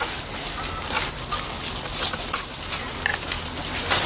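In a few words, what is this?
knife carving wood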